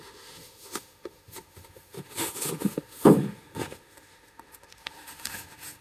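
Handling a cardboard mailing box and a folding pocket knife: scattered light taps, scrapes and knocks, busiest around the middle, with one louder knock just past halfway.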